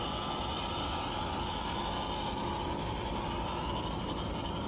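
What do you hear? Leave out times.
HO scale model train running on the layout.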